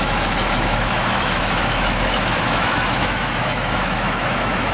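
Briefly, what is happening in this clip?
The International DT466 7.6-litre diesel engine of a 2001 International 4700 box truck running steadily as the truck drives and turns slowly.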